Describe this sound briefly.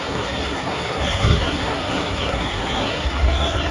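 A flock of seabirds calling over and over with short, high, arched calls, over a steady rush of flowing water and wind buffeting the microphone.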